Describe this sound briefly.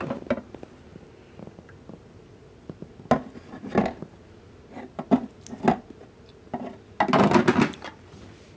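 Handling noise on a plastic humidifier: irregular light knocks, taps and rubbing.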